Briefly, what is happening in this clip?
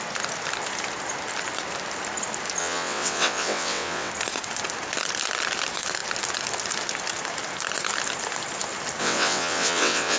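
Outdoor ambience: a steady soft hiss with sharp ticks and pops at irregular intervals, sometimes several close together.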